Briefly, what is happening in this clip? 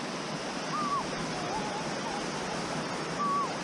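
Glacier-fed mountain creek rushing over rocks in whitewater rapids, a steady rush of water.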